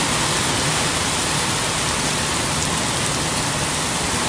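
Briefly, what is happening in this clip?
Steady rain pouring down, an even close hiss of drops.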